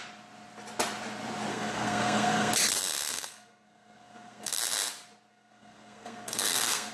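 Three short bursts of MIG welding, each about half a second, tacking a galvanized steel tee joint whose coating has been ground off. A steady machine hum runs between the bursts.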